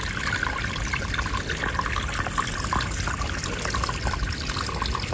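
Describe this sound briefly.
Small creek trickling faintly and steadily over rocks.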